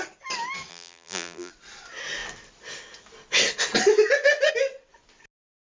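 A person laughing hard, at the start and again in a second burst about three and a half seconds in, with a short cat meow about half a second in.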